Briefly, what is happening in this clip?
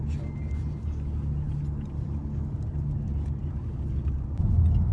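Low, steady rumble of a moving car's road and engine noise heard from inside the cabin.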